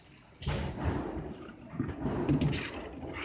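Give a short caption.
Plastic buckets being handled at a heat transfer label printing machine.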